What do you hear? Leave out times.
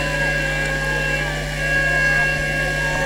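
A steady low electrical hum with faint, steady high whining tones, the sound of an open commentary microphone and sound system between calls, with faint indistinct wavering sounds underneath.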